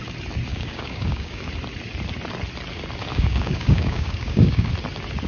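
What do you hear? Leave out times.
Steady rain falling on wet brick paving and foliage, an even hiss.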